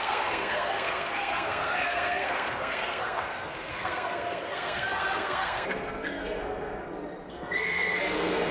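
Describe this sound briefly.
Gym crowd noise at a high school basketball game, with many voices shouting and cheering and a basketball bouncing on the hardwood floor.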